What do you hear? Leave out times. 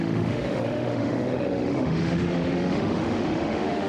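A pack of flat track racing motorcycles on a dirt oval, several engines at once revving up and falling back again and again as the bikes slide through the turns and power down the straights.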